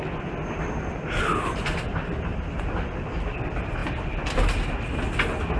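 Steady rumble of an underground metro station with a train running nearby, with scattered clicks and a short falling squeal about one and a half seconds in.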